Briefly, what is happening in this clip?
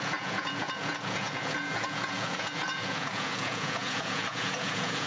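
Chopped onions sizzling steadily in hot oil in a metal kadhai, with a ladle stirring and scraping through them.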